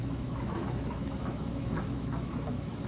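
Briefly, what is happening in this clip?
Hydraulic excavator's diesel engine running steadily, with the bucket knocking and scraping against rocks and landslide debris a number of times.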